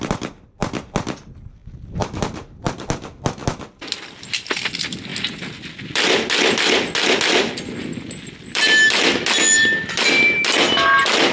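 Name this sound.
pistol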